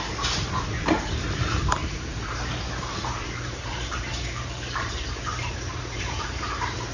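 Water trickling and dripping into a filled iron goemon-buro bathtub, a steady patter with a couple of sharper drips about one and two seconds in.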